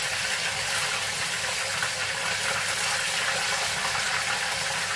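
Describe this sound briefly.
Vegetable-stuffed chicken wings deep-frying in hot oil in a wok.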